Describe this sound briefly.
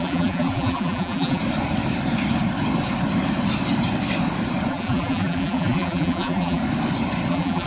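Steady low rumbling noise that does not change, with a few faint high clicks scattered through it.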